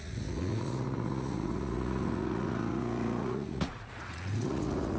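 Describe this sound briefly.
Ram 2500 pickup's engine revving as the truck accelerates.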